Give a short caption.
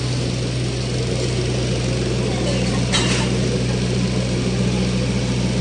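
A steady machine-like hum with an unchanging low drone, under faint murmuring voices.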